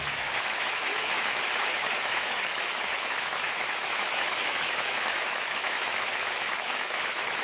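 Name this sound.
applause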